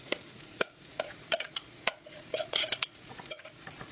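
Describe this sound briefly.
A metal spoon clinking and scraping against a steel bowl and cooking pot as mashed potato is spooned and tipped in.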